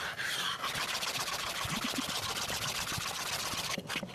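A handheld grill-cleaning block scrubbed hard back and forth across a steel flat-top griddle, giving a continuous rasping scrape with a brief break about four seconds in: the griddle is being cleaned before cooking.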